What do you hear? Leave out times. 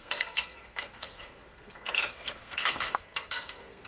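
A metal chain rattling and clinking against a galvanised steel field gate as it is unfastened from the wooden gatepost, with clanks from the gate. The rattles come in bursts, and the sharper hits leave a short metallic ring.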